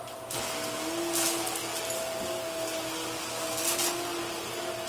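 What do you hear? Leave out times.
Vacuum cleaner running on carpet, a steady motor whine over a hiss.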